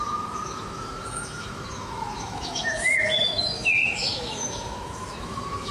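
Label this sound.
siren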